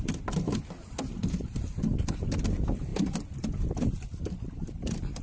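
Low rumble on a small fishing boat at sea, with frequent sharp knocks and taps throughout.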